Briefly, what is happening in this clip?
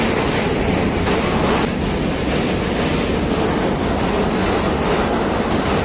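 Dhauli Express passenger train running.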